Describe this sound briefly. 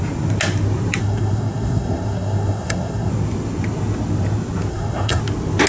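Small clicks and taps of scale model car parts being handled and pressed together.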